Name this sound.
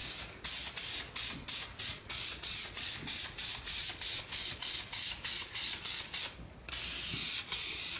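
spray can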